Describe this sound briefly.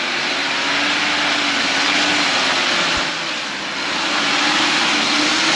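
Jeep engine revving up and down with the throttle as it crawls along an off-road trail, over a steady rushing noise.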